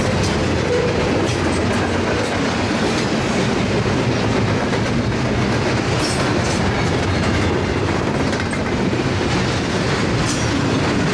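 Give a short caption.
Double-stack intermodal well cars of a freight train rolling past at steady speed: a continuous rumble of steel wheels on rail, with scattered sharp clicks and knocks as the wheels run over the track.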